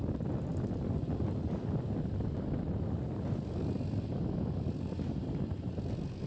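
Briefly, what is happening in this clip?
A motorcycle riding along at steady speed, its engine and the rush of wind on the microphone making a loud, steady rumble.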